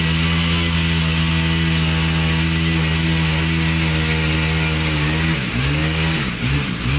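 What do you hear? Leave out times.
Chainsaw running as it cuts branches.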